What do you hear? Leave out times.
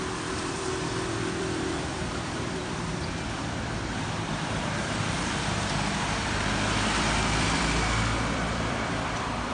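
Road traffic running steadily.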